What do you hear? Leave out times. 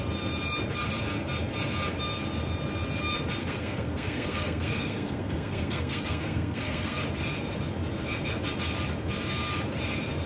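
Electric baby swing cradle running at a low swing setting with a 6 kg weight on board: a steady mechanical drone from its drive, with irregular faint clicks and short squeaks.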